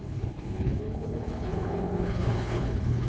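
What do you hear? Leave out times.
Subaru BRZ's flat-four engine revving up and down as the car drifts around a wet skid pad, its pitch rising and falling again and again.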